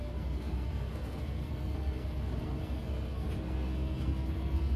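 1999 Volvo bus's diesel engine and drivetrain running as the bus drives, heard from inside the cabin: a steady low rumble with faint steady tones above it.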